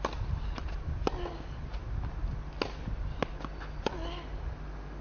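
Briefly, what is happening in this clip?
Tennis rally on a hard court.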